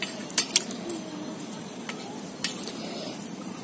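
Coriander leaves swished by hand in water in a stainless steel bowl, with a few sharp clinks of fingers against the metal bowl.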